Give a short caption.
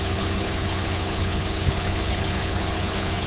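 Steady background hum: a low drone with several steady higher tones over an even hiss, unchanging throughout.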